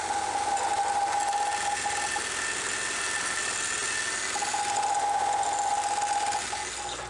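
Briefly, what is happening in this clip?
Power tools working a small sheet-steel part.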